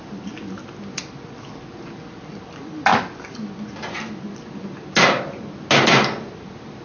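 King crab legs knocking against a metal sheet pan as they are handled: three sharp clacks with a short ring, about two and a half, four and a half and five and a half seconds in.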